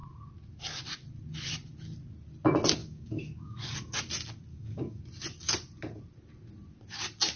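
Kitchen knife slicing through the firm flesh of a peeled unripe mango: about a dozen short, crisp cutting strokes, several in quick pairs.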